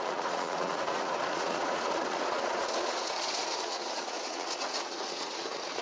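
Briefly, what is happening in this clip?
Ryko Velvet Touch 2000 automatic car wash running over the car, heard from inside the cabin.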